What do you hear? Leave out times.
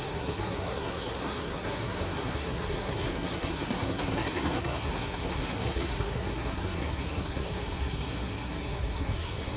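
Freight cars of a mixed manifest train rolling past on steel wheels.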